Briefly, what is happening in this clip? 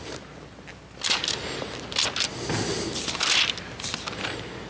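Thin Bible pages being leafed through: a series of short, irregular paper rustles and flicks.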